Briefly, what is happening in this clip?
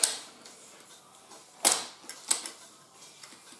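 Scattered clicks and knocks of plastic toy train cars being handled and pushed together as a coal wagon is coupled to the toy locomotive.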